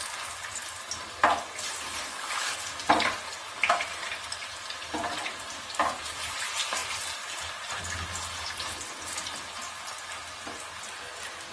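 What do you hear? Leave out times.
Noodle fritters (chow pakoras) sizzling as they shallow-fry in hot oil in a non-stick pan, while a slotted metal spatula scrapes and clicks against the pan, turning them over now that one side has browned.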